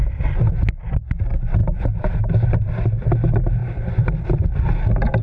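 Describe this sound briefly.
Underwater camera being hauled up through an ice-fishing hole: water rushing over it and its line and housing knocking and scraping.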